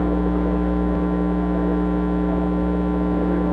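Steady electrical mains hum with a buzzing row of overtones, unchanging throughout.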